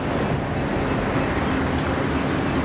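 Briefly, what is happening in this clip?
Heavy diesel construction machinery running: a steady engine drone with a low hum, with a few knocks and clanks now and then.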